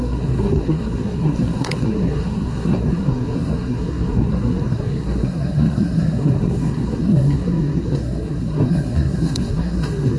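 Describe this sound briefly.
Passenger train running, heard from inside the carriage: a steady low rumble of wheels on rails with irregular small knocks.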